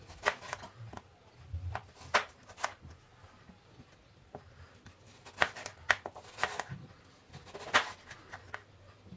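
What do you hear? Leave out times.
Kitchen knife slicing apple wedges, the blade knocking sharply on a wooden cutting board about a dozen times at irregular intervals.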